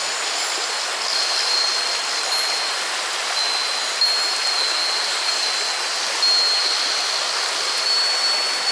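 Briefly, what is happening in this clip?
Shallow river babbling steadily over stones, with a Japanese wind chime (fūrin) ringing now and then. A steady high-pitched drone runs underneath.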